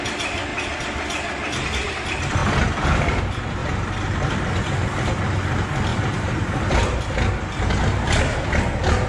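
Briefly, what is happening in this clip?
Turbocharged diesel tractor engine being started from the cab: after a few knocks.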